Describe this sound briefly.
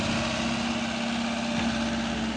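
JCB 190 skid steer's 2.5-litre four-cylinder turbo diesel running as the machine drives.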